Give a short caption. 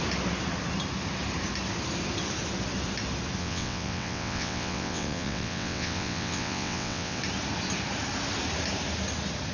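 Street traffic with an articulated low-floor tram passing close by.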